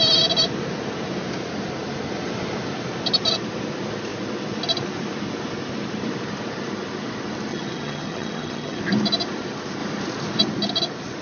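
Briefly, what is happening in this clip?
Single-engine propeller airplane's engine and propeller droning steadily inside the cockpit during final approach and touchdown.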